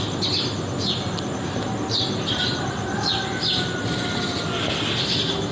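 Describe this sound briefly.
Small birds chirping in short, high, repeated calls over steady outdoor background noise.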